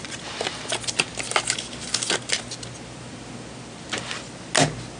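Plastic trading-card sleeves and a clear card holder being handled: faint crinkling and small taps, then one sharp plastic click near the end.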